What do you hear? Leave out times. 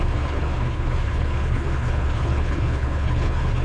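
Tractor engine running steadily, a constant low drone.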